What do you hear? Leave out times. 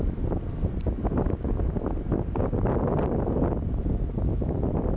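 A Metro-North M8 electric multiple-unit train rolls in over switches, its wheels rumbling and clicking.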